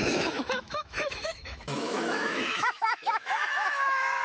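People's voices shouting, then one long drawn-out vocal call that slides slowly down in pitch and stops just before the end, with a short burst of hiss about one and a half seconds in.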